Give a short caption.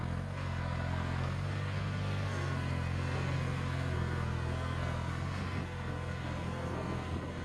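Kubota L39 tractor's three-cylinder diesel engine running steadily.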